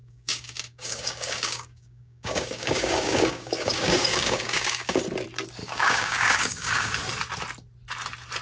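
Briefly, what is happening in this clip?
Metal costume jewelry jingling and clinking as a tangle of chains and pieces is handled and pulled apart.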